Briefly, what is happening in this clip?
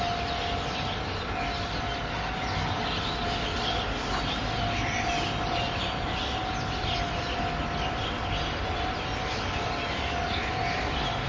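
Diesel Tze-Chiang express train approaching from a distance: a low rumble under a steady, siren-like tone, with light chirps over it.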